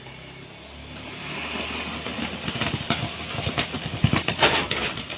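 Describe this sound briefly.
Heavy machinery running with a low engine hum and many metallic clanks and rattles.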